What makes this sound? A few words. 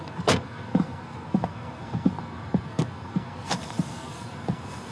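knocks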